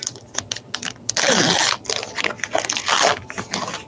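A trading card pack wrapper crinkling in two loud spells, about one and a half seconds in and again near three seconds, among light clicks and taps of cards being handled.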